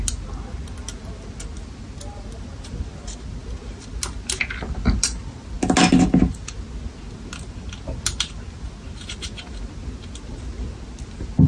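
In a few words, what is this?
lightsaber hilt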